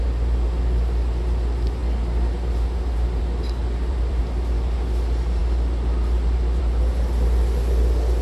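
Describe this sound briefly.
Steady low hum of a stopped Hankyu electric train standing at the platform with its doors open, its onboard equipment running, over an even station background noise.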